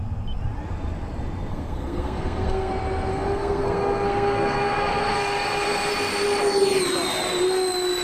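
Electric ducted-fan engines of a large radio-controlled Airbus A380 model at takeoff power, a high whine over a rushing hiss that swells as the plane accelerates down the runway. About seven seconds in, the whine drops in pitch as the plane lifts off and passes by.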